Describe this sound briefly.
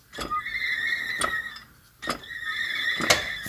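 Squeal from between the 4L60E transmission and the transfer case of an LS-swapped Jeep as the drive shaft is turned forward by hand.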